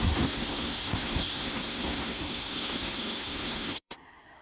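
Pressure cooker whistling: steam jets from the weight valve on the lid in a loud, steady hiss that cuts off suddenly about four seconds in. It is one of the 2 to 3 whistles used to time the chicken cooking under pressure.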